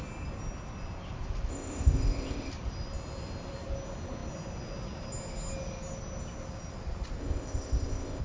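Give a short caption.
Wind chimes ringing: light metallic tones at several scattered high pitches, sounding on and off. Underneath, wind rumbles on the microphone.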